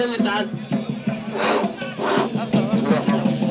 شارع الراشدين, Sudan - dhikr frag @ tomb sheikh Hamad an-Neel
Every friday dikhr at the tomb of sjeikh Hamad an-Neel in the outskirts of Omdourman. This is rec in 1987, before the orthodox took over control.
ولاية الخرطوم, السودان al-Sūdān